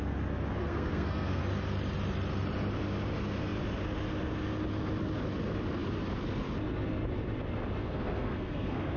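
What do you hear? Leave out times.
Motorcycle engine running under way, its pitch shifting a few times, with wind rushing over the microphone.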